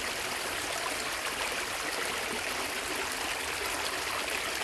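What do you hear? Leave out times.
Waterfall and river water running, a steady even splashing hiss with little deep rumble and no change in level.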